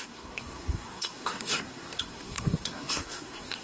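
Close-up eating sounds: rice soaked in beef stew sauce is shovelled from the bowl's rim into the mouth with chopsticks, a short slurping sweep at the start, then chewing with small scattered clicks.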